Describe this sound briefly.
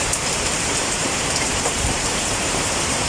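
Steady rain falling on broad banana leaves and surrounding vegetation, an even hiss throughout.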